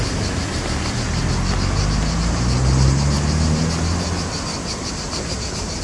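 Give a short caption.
A car passing.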